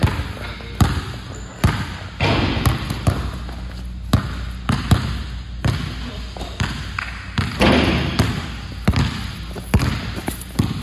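Basketball bouncing on a gym floor in irregular dribbles and bounces, coming about once a second and closer together near the end. Two longer bursts of noise come about two seconds in and about seven and a half seconds in, the second the loudest thing here.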